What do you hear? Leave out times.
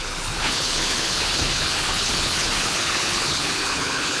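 A steam locomotive passing slowly.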